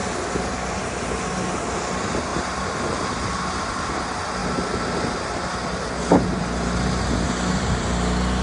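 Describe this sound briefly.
Wood-Mizer LT40 portable sawmill's engine running steadily, with wind noise on the microphone.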